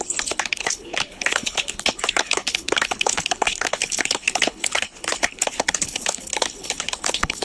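Small pebbles clicking and tapping together as they are passed between many hands, a dense, irregular run of sharp clicks.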